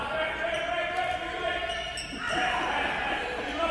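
Spectators' long, high-pitched shouts echoing in a gym, breaking off about halfway and starting again, with a basketball bouncing on the court.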